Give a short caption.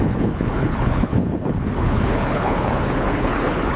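Steady city street noise from road traffic.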